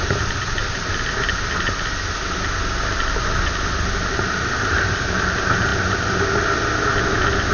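Bashan 250 quad's engine running steadily while riding a rough dirt track.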